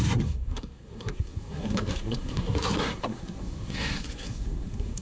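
Knocks and rustling of gear moving in an inflatable rubber boat over a low rumble. A steady hum comes in about three seconds in.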